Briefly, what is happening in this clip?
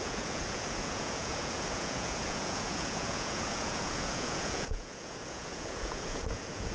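Small waterfall cascading over rocks into a stream.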